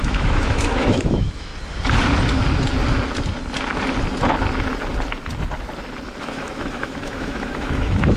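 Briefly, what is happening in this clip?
Mountain bike descending a dirt flow trail: steady tyre and wind noise with a heavy rumble, broken by frequent clicks and knocks from the bike over bumps.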